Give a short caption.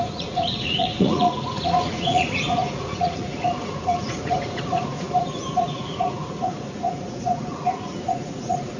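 Birds calling in the treetops.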